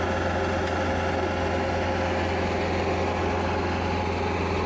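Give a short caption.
Bobcat compact track loader's diesel engine running steadily under load, driving the hydraulic ground-screw attachment as it turns a steel ground screw down into rocky clay.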